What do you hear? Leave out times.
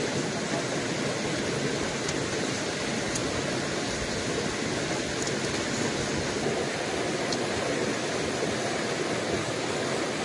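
Steady rush of a stream.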